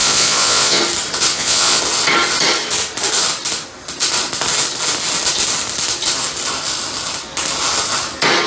Simple welding with a few thumps of the hammer on the metal.